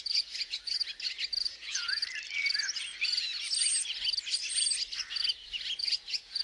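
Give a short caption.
Nature ambience of insects chirping in a steady, evenly repeating high-pitched pulse, with birds calling in short rising and falling chirps over it.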